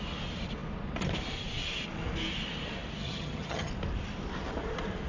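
Mountain bike tyres rolling over asphalt while riding, a steady rushing noise with wind on the microphone, broken by two sharp knocks about a second and about three and a half seconds in.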